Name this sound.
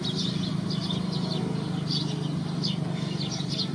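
birds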